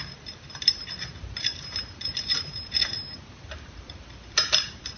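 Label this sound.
bolts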